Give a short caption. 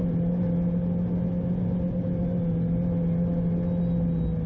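Mitsubishi Pajero Mini kei SUV engine running at a steady cruise, heard from inside the cabin as an even hum, with the rumble of tyres on packed snow.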